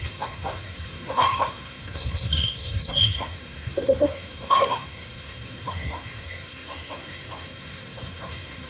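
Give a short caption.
Free-range chickens clucking softly and pecking at a concrete yard, with short sharp taps scattered throughout.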